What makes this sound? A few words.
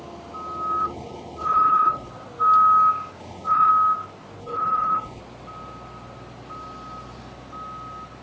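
backup alarm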